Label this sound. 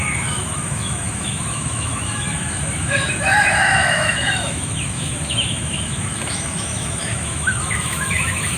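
rooster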